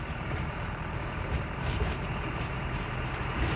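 Truck engine and road noise heard from inside the cab while driving, a steady rumble with a few brief knocks and rattles as the truck rolls over a rough road.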